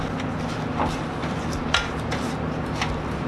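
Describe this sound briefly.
Eating at a table.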